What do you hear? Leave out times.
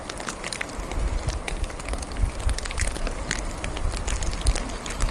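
Sleet pattering: many faint, irregular little ticks of wet snow landing, over a low rumble that comes and goes.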